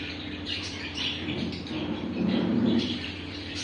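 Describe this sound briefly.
Budgerigar chattering: rapid, scratchy chirps and warbles in clusters that come and go, over a faint steady hum.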